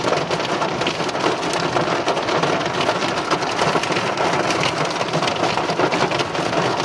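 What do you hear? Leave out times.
Hail and heavy rain drumming on a car's roof and windscreen, heard from inside the car as a dense, steady patter of hits.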